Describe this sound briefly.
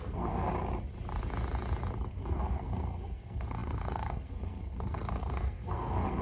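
Domestic cat purring steadily, close up.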